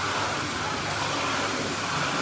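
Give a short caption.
Steady rush of churning pool water, with faint voices in the background.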